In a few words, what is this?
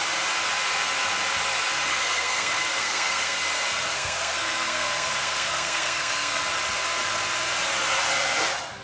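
hair dryer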